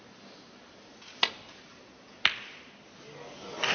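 Snooker break-off shot: the cue tip clicks against the cue ball, then about a second later the cue ball clicks into the pack of reds. Two sharp, single clicks in a quiet arena, with a murmur of voices rising near the end.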